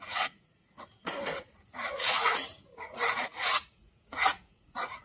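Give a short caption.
A metal spoon scraping and rubbing along a baking pan in irregular strokes as peanut butter and jelly are swirled through pancake batter.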